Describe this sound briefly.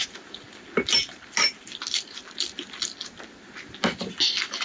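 Close-miked eating of a chicken liver and gizzard curry meal with rice, green chillies and raw onions: wet chewing broken by frequent crisp bites and crunches at an irregular pace.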